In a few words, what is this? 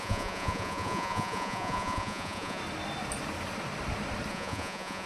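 plastic bag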